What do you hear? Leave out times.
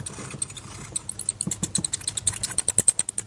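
Bats chittering.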